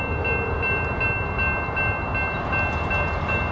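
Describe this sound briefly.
Level-crossing warning bell ringing as an approaching Union Pacific freight train, led by an EMD SD70M locomotive, sounds its multi-note air horn for the crossing.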